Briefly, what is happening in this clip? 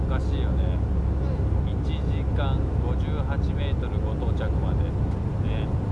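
Airliner cabin noise: a steady low rumble from the plane's engines and air system, with voices talking in the background.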